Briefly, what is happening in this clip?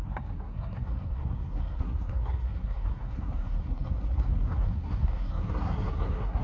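A vehicle driving along a forest road, heard from inside, with a steady deep rumble from the engine and tyres.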